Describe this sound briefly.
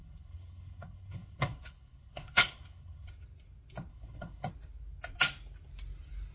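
Scattered small clicks and taps of hand tools working scope ring screws as they are snugged down.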